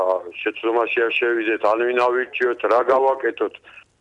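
Speech only: one voice talking without a break, stopping right at the end.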